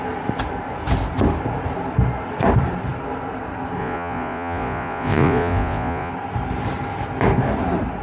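Kitchen knife cutting a peeled cucumber and knocking on the cutting board: a handful of sharp chops at irregular intervals.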